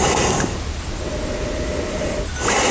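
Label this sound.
sniffing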